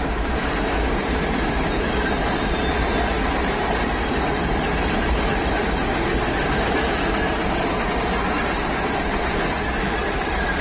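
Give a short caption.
Norfolk Southern freight train passing close by: the steady noise of its cars' wheels running on the rails, even in level throughout.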